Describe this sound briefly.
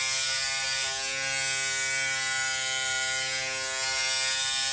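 Corded electric hair clipper running with a steady buzz as it is run over a short buzz cut to shave the head down.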